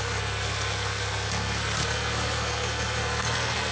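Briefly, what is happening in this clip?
Tractor engine idling steadily.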